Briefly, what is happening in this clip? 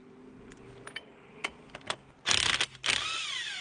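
Cordless power tool spinning a socket on the hydrant's bonnet bolts in three short trigger bursts, each winding down in pitch as it stops.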